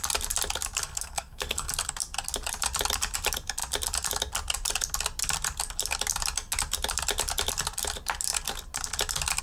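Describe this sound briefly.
Typing on a Razer Huntsman Elite's clicky opto-mechanical key switches: a fast, continuous clatter of key clicks.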